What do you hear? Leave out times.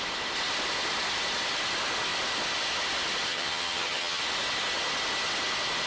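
Hovering helicopter's engine and rotor noise, a loud steady rush with a thin high whine running through it.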